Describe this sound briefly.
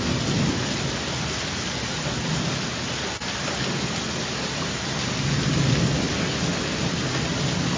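Heavy rain pouring steadily.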